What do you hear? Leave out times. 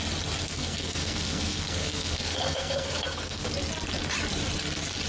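Beef small intestine (gopchang) sizzling on a tabletop barbecue grill, with a dense, steady crackle of spitting fat.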